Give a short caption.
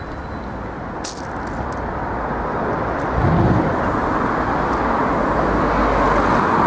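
Brabus B63-620, a tuned Mercedes-AMG G 63 with a twin-turbo V8, pulling away through city traffic.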